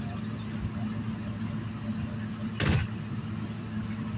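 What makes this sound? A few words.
door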